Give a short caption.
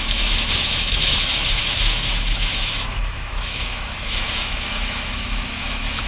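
Motorcycle engine running as the bike is ridden, heavy wind rush over the camera microphone throughout.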